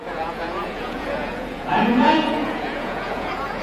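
Indistinct chatter of several people talking at once, with one voice coming up louder about two seconds in.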